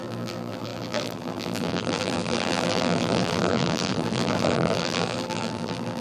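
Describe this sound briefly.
Interior of a moving Solaris Urbino 18 III Hybrid articulated bus.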